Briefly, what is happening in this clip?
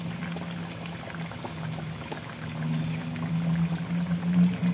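Wood fire crackling under a wok of simmering coconut-milk rendang, with small scattered pops.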